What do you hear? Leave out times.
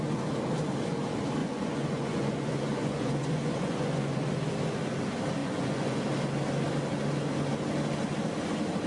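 Stock BMW E36 M3's inline-six engine running hard at high revs during a track lap, heard from inside the cabin. Its pitch holds and shifts as the car accelerates.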